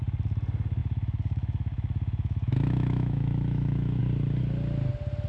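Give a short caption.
Motorcycle engine running steadily during a ride.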